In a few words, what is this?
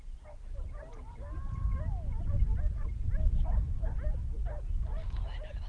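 gunshot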